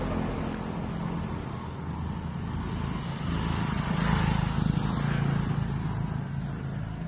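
A motor vehicle engine running, a low steady hum that grows louder about four and a half seconds in and then fades near the end, as of a vehicle passing by.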